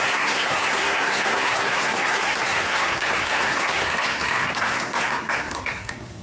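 Audience applauding, a dense clapping that thins to a few scattered claps and dies away near the end.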